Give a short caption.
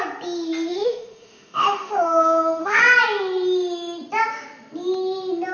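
A four-year-old girl singing a rhyme unaccompanied, in short phrases with held notes and brief pauses between them.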